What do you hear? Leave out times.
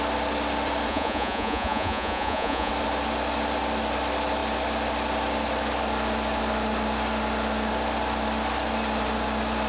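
1982 Pontiac Iron Duke 151 cubic-inch (2.5 L) pushrod four-cylinder with throttle-body fuel injection, idling steadily.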